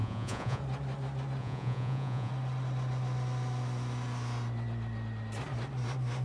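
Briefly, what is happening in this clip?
Ford Fiesta WRC's turbocharged four-cylinder engine heard from inside the cabin, running at steady revs while driving on the road.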